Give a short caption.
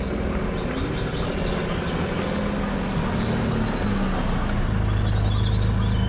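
Tata Nexon SUV driving slowly over grass and pulling up.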